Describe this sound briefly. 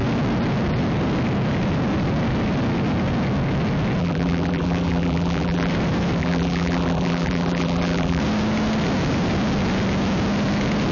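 Reynard single-seater racing car's engine running hard at speed, recorded onboard and loud, over a dense rushing hiss.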